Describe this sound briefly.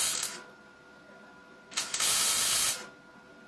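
Semi-automatic MIG welder laying two short tack welds with 1 mm copper-coated СВ08Г2С wire.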